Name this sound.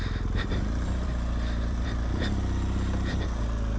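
motorcycle engine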